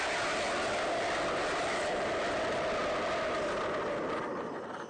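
Nitro-mix solid-fuel rocket motor firing on a static test stand: a loud, steady roar whose pitch sinks slowly, fading away over the last second or so as the burn tails off.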